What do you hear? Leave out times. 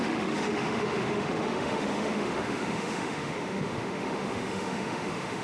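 InterCity 125 high-speed train coming into the platform.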